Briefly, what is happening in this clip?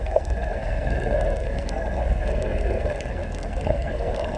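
Sea water sloshing and gurgling around a camera held just below the surface, heard muffled through the water over a steady low rumble.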